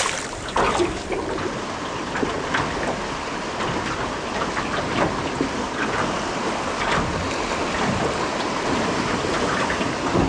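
A small released trevally splashes into the sea at the start, with another smaller splash about half a second in. After that comes a steady wash of sea water and wind on the microphone, broken by a few faint clicks.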